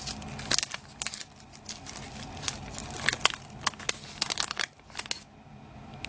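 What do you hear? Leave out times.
A sealed packet of photographs being opened by hand.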